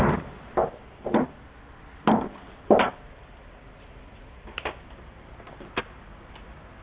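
A run of about seven short knocks and clicks at uneven intervals, the loudest right at the start and the last two fainter, over a low steady background hum.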